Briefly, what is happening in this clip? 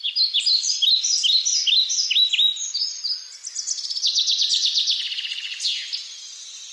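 Songbirds singing: quick series of repeated high chirping notes and trills, coming in phrases with brief pauses between them.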